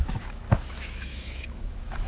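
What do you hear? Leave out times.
Aerosol spray-paint can spraying onto a wall in long hisses.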